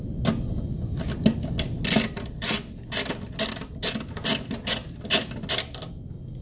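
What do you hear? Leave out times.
Clicks and clanks of hand tools and metal parts being handled while working on a vending machine.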